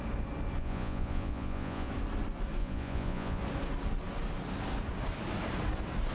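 Wind rushing over the microphone on the deck of a moving cruise boat, with a steady low rumble of the boat and water underneath.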